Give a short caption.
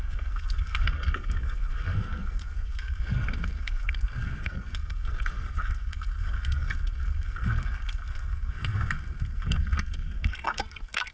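Underwater water noise recorded with the microphone submerged.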